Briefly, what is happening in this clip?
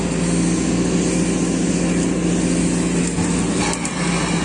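SANY SY215C excavator's diesel engine running steadily under load while its hydraulics work the boom and bucket digging wet mud.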